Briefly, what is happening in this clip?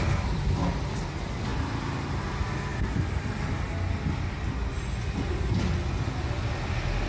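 Small diesel dump truck engine running with a steady low rumble.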